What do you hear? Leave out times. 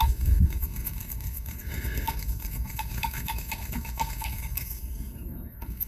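Irregular small metallic clicks and ticks of a hex key working the tiny screws in a model engine flywheel's QD bushing hub.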